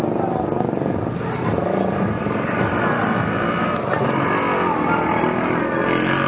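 Street traffic: small motorcycle engines running, with a steady engine note near the end as a motorcycle-sidecar tricycle goes by.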